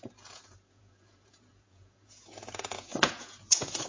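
Paper instruction leaflet being handled: a click at first, a near-quiet second or so, then a run of crackly paper rustling with a couple of sharp knocks near the end.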